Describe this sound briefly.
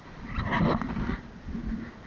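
Wind gusting against a camera microphone in irregular bursts of rumble and hiss.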